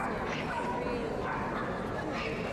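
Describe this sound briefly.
Dogs yipping and barking in short, high-pitched calls over and over, over steady crowd chatter.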